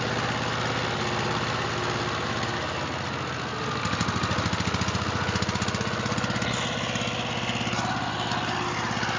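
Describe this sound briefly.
Two-wheel power tiller's single-cylinder diesel engine running steadily under load as it pulls a loaded trailer through deep mud.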